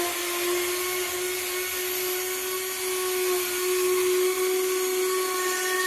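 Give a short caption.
Cordless rotary cutout tool trimming excess drywall.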